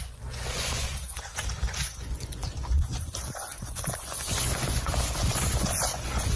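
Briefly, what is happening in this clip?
A dog playing in snow.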